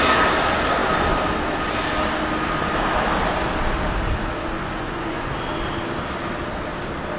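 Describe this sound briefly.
Boeing 777-300ER's two GE90-115B turbofans at takeoff thrust through the takeoff roll and climb-out.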